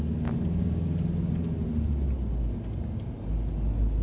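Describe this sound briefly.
Road and engine noise heard inside a moving vehicle: a steady deep rumble.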